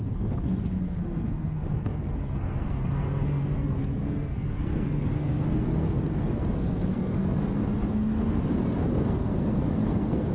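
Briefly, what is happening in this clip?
Caterham 420R's four-cylinder engine running hard with heavy wind noise on the microphone.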